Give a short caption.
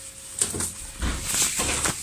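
A cloth wiping and rubbing over a hard, glossy cabinet surface: irregular swishing strokes with light knocks and bumps.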